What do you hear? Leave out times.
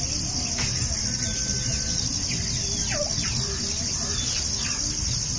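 Farm poultry calling.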